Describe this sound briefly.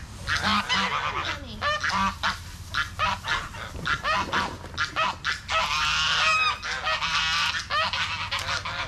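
Domestic geese honking over and over, with ducks among them, and many short crackles as the birds move through dry leaf litter.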